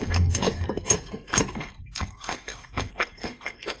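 Close-up mouth sounds of a person chewing food: moist, crunchy smacks and clicks in an irregular run of several per second.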